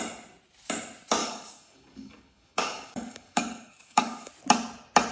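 Kitchen knife paring the skin off a raw jicama: a run of short scraping strokes, about two a second, each fading quickly.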